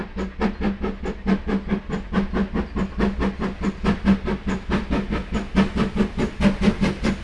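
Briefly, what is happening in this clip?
GWR 4575 class 'small prairie' tank engine No. 5552 steaming hard up a gradient, its exhaust beating evenly and growing steadily louder as it approaches.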